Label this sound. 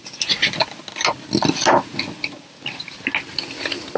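book pages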